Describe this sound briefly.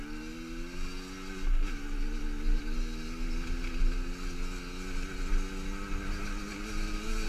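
Rieju MRT 50cc two-stroke enduro engine pulling away.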